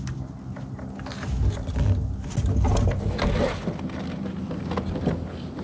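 Fishing kayak with a hooked fish being brought alongside: scattered light clicks of handling and tackle, then a louder stretch of splashing and knocking against the hull about one to three seconds in.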